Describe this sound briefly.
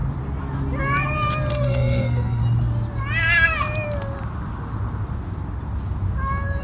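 Cats yowling at each other in hostile tension.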